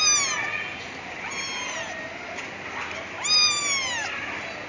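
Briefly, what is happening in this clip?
Cat meowing repeatedly.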